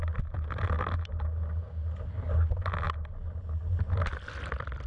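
Wind buffeting the microphone as a low, steady rumble while a windsurfer planes over choppy sea, with repeated hissing bursts of spray as the board hits the chop.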